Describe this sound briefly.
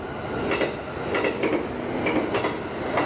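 JR Kyushu 783 series electric express train passing through a station at speed without stopping.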